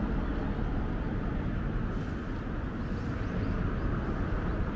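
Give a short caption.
Steady outdoor background rumble, heaviest in the low end, with a few faint high bird chirps.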